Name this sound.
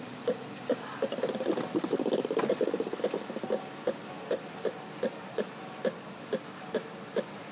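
lemur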